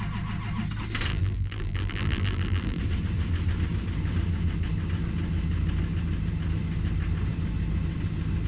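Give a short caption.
Duramax 6.6-litre V8 turbodiesel cold-starting.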